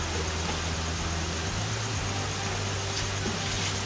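Steady low mechanical hum under an even hiss, with no change or event.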